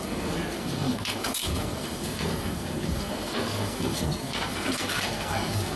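Sheets of paper rustling and crinkling as the pages of a document are turned and handled at a table. There are short crisp rustles, the sharpest pair about one and a half seconds in and several more in the second half.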